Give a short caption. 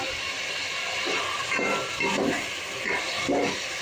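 Diced vegetables sizzling in hot oil in a pot, with a ladle stirring and scraping against the pot in quick repeated strokes.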